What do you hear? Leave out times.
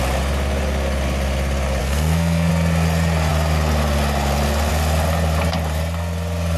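Bobcat S150 skid steer's Kubota V2403 four-cylinder diesel engine running.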